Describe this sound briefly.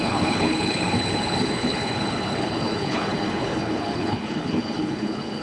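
CFL Stadler KISS double-deck electric multiple unit pulling out and passing close by.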